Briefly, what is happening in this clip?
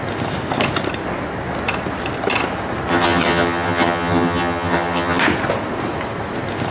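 Scattered sharp clicks and light knocks of cut glass pieces and metal came strips being handled and fitted together on a workbench.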